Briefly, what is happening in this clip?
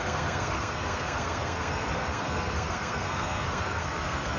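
Steady rain falling on dense tropical trees, an even hiss with a low rumble underneath.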